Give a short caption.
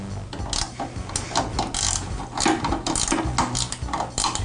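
Motor-mount bolts and nuts being fitted and tightened to secure a Ridgid drain auger's replacement motor to its steel frame.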